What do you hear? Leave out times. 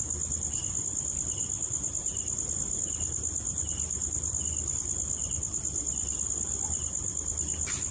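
Night-time crickets trilling, a high continuous trill with a fainter chirp repeating at an even pace, over a faint low hum.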